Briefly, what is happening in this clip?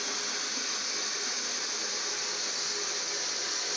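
Motor-driven grain mill running steadily under load, with processed grain streaming from its outlet into a plastic bucket.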